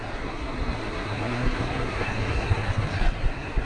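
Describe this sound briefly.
Mk5 Volkswagen Golf GTI's turbocharged 2.0-litre four-cylinder at full throttle on a race track, heard from a bumper-mounted camera under heavy wind buffeting on the microphone.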